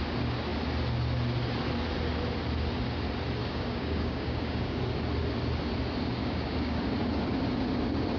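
JR Kyushu limited express train pulling out of the platform, its cars rolling past with a steady rumble of running noise and a low hum.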